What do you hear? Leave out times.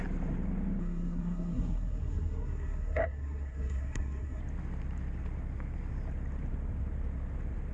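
A fishing boat's engine running steadily under wind on the microphone and water around the hull.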